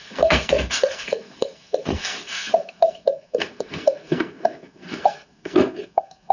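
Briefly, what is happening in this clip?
A run of knocks and clatter of things being handled.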